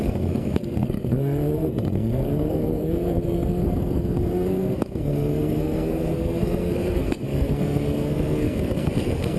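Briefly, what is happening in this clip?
Rally car engine running hard through the gears, its pitch climbing and dropping back at each shift, over and over.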